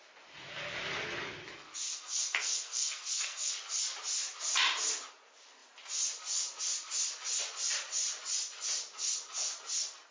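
Hand trigger spray bottle squirting cleaner rapidly, about three short hissy squirts a second, in two runs of several seconds with a brief pause between them. A short rustling handling noise comes before the first run.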